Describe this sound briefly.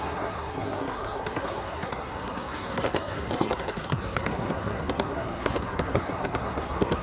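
Garden-scale model train rolling along its outdoor track, heard from on board.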